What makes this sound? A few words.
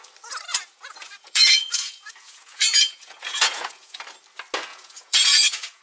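scrap metal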